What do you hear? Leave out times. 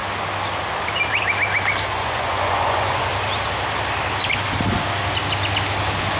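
Songbirds chirping and trilling over the low, steady hum of a diesel locomotive engine.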